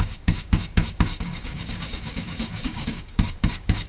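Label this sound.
circuit board scrubbing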